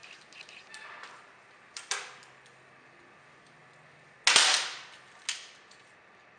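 Fiberglass pool fence pole cracking sharply as it bends under a rope pull: small ticks at first, a sharp snap about two seconds in, the loudest crack about four and a half seconds in, and another about a second later. These are the sounds of the fiberglass beginning to splinter under load.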